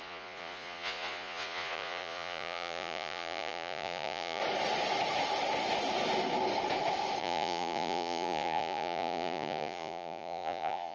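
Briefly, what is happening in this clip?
Electric passenger train of the Fujikyu line passing, its wheels clacking over the rail joints.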